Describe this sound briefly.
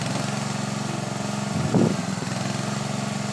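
Homemade backhoe's small engine running steadily.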